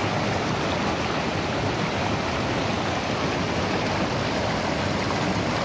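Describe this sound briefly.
Mountain stream rushing over and between boulders in small white-water rapids, a steady, even rush of water.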